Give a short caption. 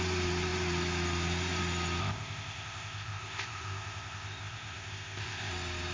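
New Holland T6.130 tractor's diesel engine running steadily under load while pulling a Baldan 24-disc offset disc harrow through the soil.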